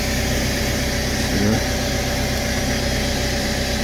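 Air suspension compressor of a BMW X5 F15, newly fitted, running with a steady hum as it pumps air into the air springs, which are still filling.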